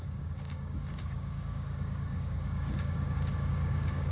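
Diesel locomotives of an approaching freight train: a low engine rumble that grows steadily louder as the train nears.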